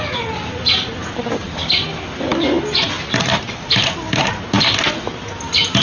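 A caged ringneck dove pecking seed from a plastic feed cup and shifting on its perch: sharp taps and clicks, few at first and coming thickly in the second half.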